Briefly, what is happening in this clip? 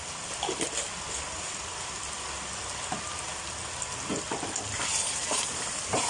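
Thick tomato-based beef stew simmering in a shallow pan with a low, steady bubbling.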